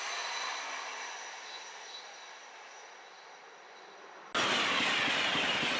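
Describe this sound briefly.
Two coupled TGV trainsets running away along the track, their noise fading steadily, with a few thin high tones.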